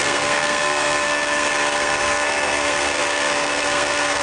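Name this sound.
model engine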